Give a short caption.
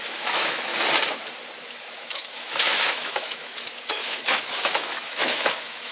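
Dry and green fan-palm fronds rustling and crackling in irregular bursts as they are pulled and handled, with several sharp cracks scattered through. A steady high tone runs underneath.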